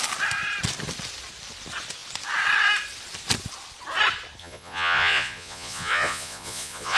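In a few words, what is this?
macaw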